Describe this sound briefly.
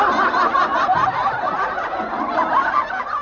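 Canned laughter.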